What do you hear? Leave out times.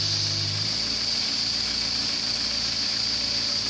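Case mini excavator's diesel engine running under hydraulic load as the boom and tracks work to climb it onto a flatbed truck.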